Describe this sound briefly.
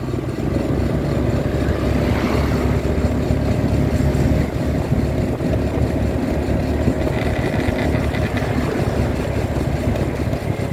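Motorcycle engine running steadily while riding.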